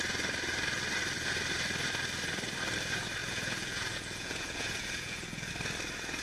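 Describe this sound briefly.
Bell Boeing V-22 Osprey tiltrotor running: a steady turbine whine from its turboshaft engines over a low, rapid beating of the big proprotors.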